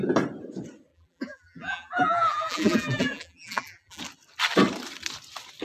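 A rooster crowing once, about one and a half seconds in, among scattered knocks and clatter of old CRT television sets being shifted in a pickup's cargo bed.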